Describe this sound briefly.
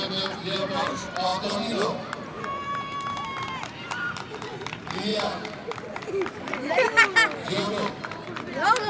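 Indistinct chatter and calls of children's voices.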